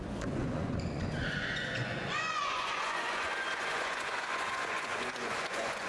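Sneakers squeaking sharply on the badminton court floor during a rally, several short squeals with a cluster about two seconds in. As the point ends, the crowd applauds and chatters.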